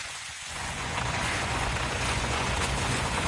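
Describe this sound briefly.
Steady rain pattering, with fine drop ticks throughout.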